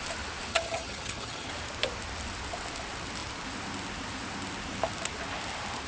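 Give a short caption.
Small wood campfire burning.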